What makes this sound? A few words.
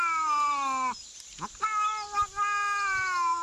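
animal call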